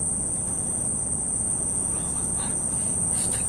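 Crickets chirring in a steady, high-pitched trill that runs unbroken.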